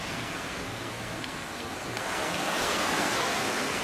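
Jet engine roar from a landing Boeing 777 on short final, swelling to its loudest about three seconds in as the airliner passes close. Underneath runs a steady rush of wind.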